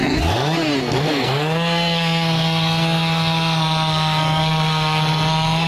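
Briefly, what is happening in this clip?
Husqvarna 3120 XP chainsaw, a large two-stroke saw, cutting through a thick trembesi (rain tree) log at full throttle.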